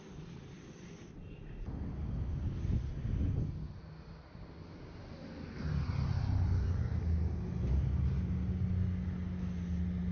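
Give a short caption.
Aerosol spray paint can hissing in short on-off bursts as it paints a wall, over the low rumble of passing motor traffic.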